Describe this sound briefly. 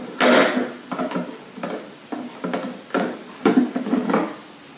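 Plastic pusher tool working a small metal baking tray through the slot of an Easy Bake Oven: irregular knocks, clicks and short scrapes.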